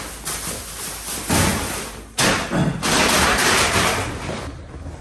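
Plastic shopping bags rustling and being dropped while a shopping cart is unloaded, with a sharp thud about one and a half seconds in and another just after two seconds.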